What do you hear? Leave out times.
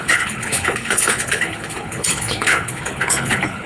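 Irregular metallic clicks and clinks of hand-fitted parts and tools on a scooter's CVT drive pulley, as the drive face and its nut are seated and threaded on by hand.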